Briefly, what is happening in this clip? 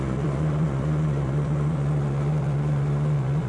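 Turbocharged BMW M42 1.8-litre four-cylinder engine heard from inside the car under hard acceleration.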